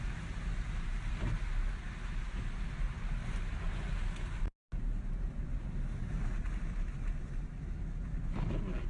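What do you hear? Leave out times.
Steady low rumble of a vehicle's engine and tyres on a snow-covered road, heard from inside the cab while driving.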